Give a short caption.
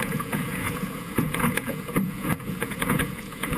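Musto Skiff's hull rushing through choppy water at speed, with frequent short slaps and splashes of spray. Wind buffets the deck-mounted camera's microphone throughout.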